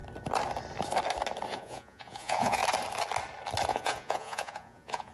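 Handling noise from a small coated-canvas zip pouch being spread open and turned in the hands: rustling with many short clicks.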